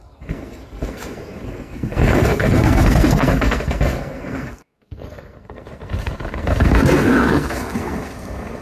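Downhill mountain bike rolling fast past on a dirt forest trail, its tyres crunching and skidding over dirt and leaves. It swells up twice as it passes, with a brief drop to silence between.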